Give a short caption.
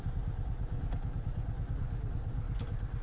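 Royal Enfield Meteor 350's single-cylinder engine ticking over at low speed.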